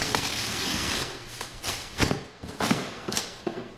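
Cardboard scraping and sliding against cardboard as an inner box is worked out of a larger shipping box. This is followed by several sharp knocks and thumps in the second half.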